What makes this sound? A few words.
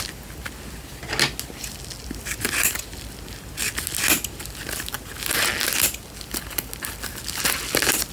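plastic packet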